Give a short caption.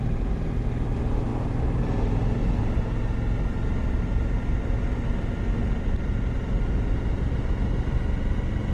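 Suzuki V-Strom 1000 motorcycle running at a steady cruise while being ridden, its V-twin engine note holding even with slight, slow rises and falls in pitch.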